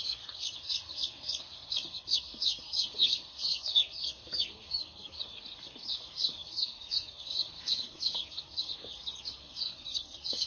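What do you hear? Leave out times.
A large brood of baby chicks peeping nonstop, a dense chorus of short, high cheeps that slide downward in pitch.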